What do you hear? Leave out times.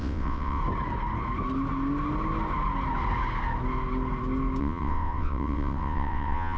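Car engine held at high revs while the rear tires squeal continuously through tight donuts, heard from inside the cabin.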